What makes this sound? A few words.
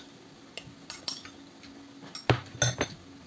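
spoon and bowl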